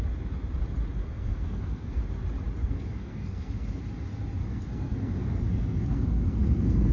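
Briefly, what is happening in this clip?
Airliner cabin during the takeoff roll.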